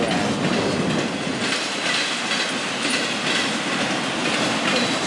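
Freight train's autorack cars rolling past close by, with steady wheel and rail noise.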